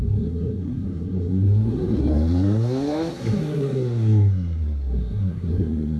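Turbocharged 1.8-litre four-cylinder (VW AWP 1.8T with K03s turbo on a Unitronic stage 2 tune) heard at the dual-tip exhaust, revved once from idle: the pitch climbs steadily for about three seconds, then falls back and settles to idle.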